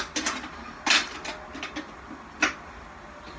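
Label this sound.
alarm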